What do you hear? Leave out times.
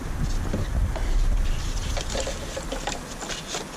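Hand work on an engine: scattered clicks and knocks of parts and connectors being handled and fitted.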